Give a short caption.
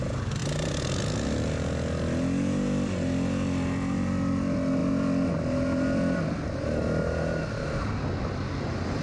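ATV engine running close to the microphone as the quad is ridden over sand trails, its note rising and falling as the throttle is worked.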